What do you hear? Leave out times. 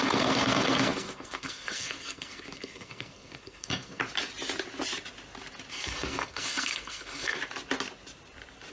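Cardboard packaging being handled: the inner box slid out of its sleeve and turned over.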